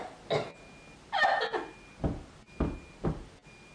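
A person's short vocal sounds, about five brief bursts of breath and voice with pauses between them, the longest about one and a half seconds in.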